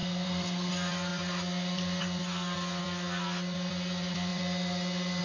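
Combination jointer and table-saw machine running with a steady, even hum while a short piece of wood is fed along the fence across the jointer's cutterhead.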